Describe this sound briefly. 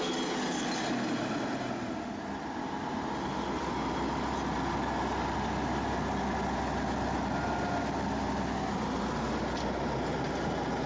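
Rostselmash combine harvester running close by: a loud, steady engine and machinery noise.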